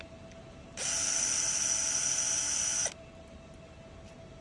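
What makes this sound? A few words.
drill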